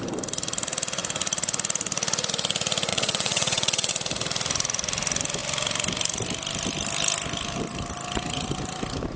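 Go-kart's small engine running steadily as the kart drives, with a faint whine rising slightly in pitch through the second half.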